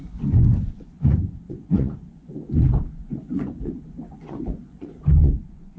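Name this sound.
knocking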